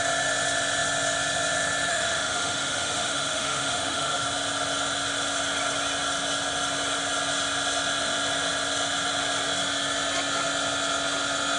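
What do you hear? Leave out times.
A steady, unchanging machine drone with a constant whine, like a small motor running.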